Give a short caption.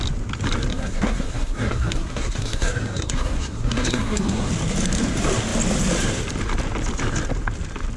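Mountain bike descending a rough dirt singletrack: tyres on loose dirt and roots, with continual rattling and knocking of the bike over the bumps and a low rumble of wind on the camera microphone.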